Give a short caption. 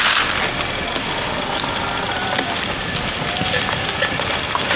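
Food frying in a small pan over an open wood fire, with crackling.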